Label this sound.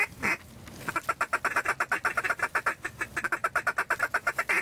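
duck call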